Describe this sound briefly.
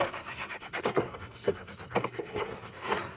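Rottweiler panting hard and fast, close to the microphone, winded from rough play-fighting.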